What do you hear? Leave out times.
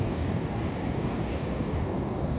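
Steady rushing of a flash flood: fast, muddy floodwater carrying logs and debris down a desert river channel.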